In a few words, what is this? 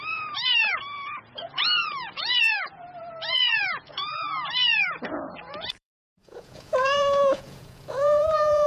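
kitten and chick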